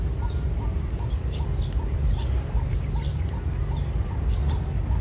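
A short animal call repeating evenly, about two and a half times a second, with scattered higher chirps, over a loud low rumble.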